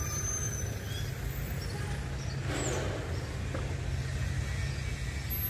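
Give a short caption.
Street ambience: a steady low rumble of traffic.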